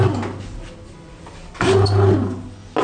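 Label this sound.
bread maker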